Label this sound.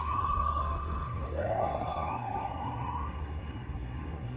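rail grinder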